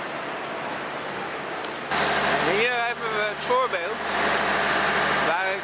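A steady rushing noise gives way, about two seconds in, to a steady low engine hum with people talking over it.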